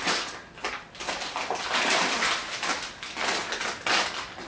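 Packaging being handled: irregular crinkling and rustling, in quick bursts that come and go.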